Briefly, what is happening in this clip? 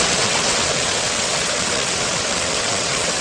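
Rocky forest stream rushing over boulders and stones in small cascades.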